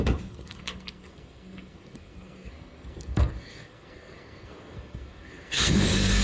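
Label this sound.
power driver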